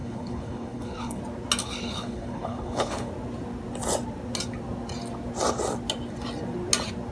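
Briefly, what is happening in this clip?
Metal chopsticks clinking and scraping against a plate while eating noodles, in irregular sharp clicks throughout.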